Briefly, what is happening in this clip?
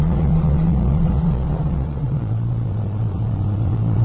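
Airboat engine and propeller running with a steady drone.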